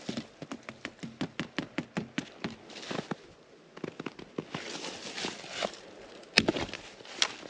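Dry dead standing wood being broken off by hand: a run of small crackles and creaks, then a loud sharp snap about six and a half seconds in and another just under a second later.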